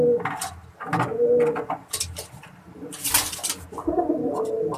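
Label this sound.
pigeon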